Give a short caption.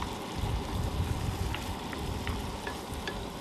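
Beef sizzling in a frying pan on a camp stove as it is stirred with a wooden spoon, with scattered light clicks of the spoon against the pan.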